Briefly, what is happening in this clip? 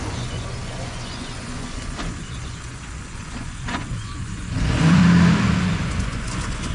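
Maruti Suzuki Gypsy 4×4's petrol engine driving off-road over rough dirt.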